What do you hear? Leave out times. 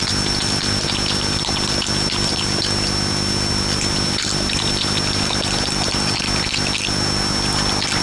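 European badger crunching peanuts from a dish.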